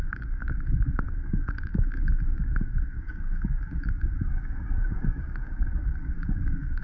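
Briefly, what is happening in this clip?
Underwater sound heard through an action camera's waterproof housing in murky river water: a low rumble with scattered clicks and knocks and a faint steady hum.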